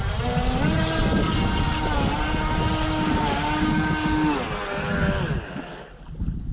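Radio-controlled boat's motor whining at speed, its pitch stepping up and down with the throttle, then dropping away near the end.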